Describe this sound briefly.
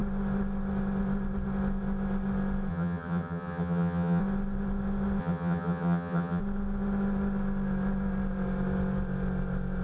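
Sport motorcycle's engine running at a steady cruise, picked up from a camera mounted on the bike, over a low rush of wind and road noise.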